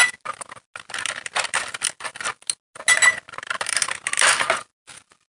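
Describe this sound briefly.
Hard plastic clicking and rattling as the landing stands are pushed onto the frame of a toy quadcopter drone by hand, a few sharper clicks standing out among the small handling noises.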